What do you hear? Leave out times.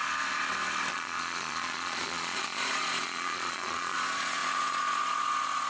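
Corded electric jigsaw cutting along a marked line through an old weathered wooden board, its motor running steadily with the blade sawing through the wood.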